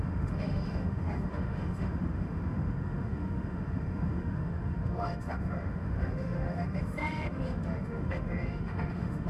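Steady low rumble of road and wind noise inside a moving car driven with its windows and sunroof open.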